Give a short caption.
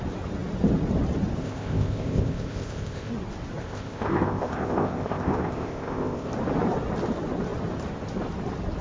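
Steady rain with rolling thunder. The rumbles swell and fade several times.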